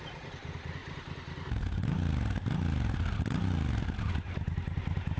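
Honda Africa Twin's 1000 cc parallel-twin engine idling, heard close to the exhaust from about one and a half seconds in, then revved twice, rising and falling in pitch each time.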